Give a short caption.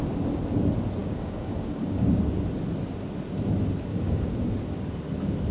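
Thunder.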